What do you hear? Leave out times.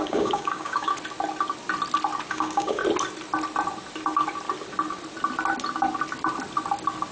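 Thin stream of tap water running into a sink, trickling with many small irregular drips and splashes.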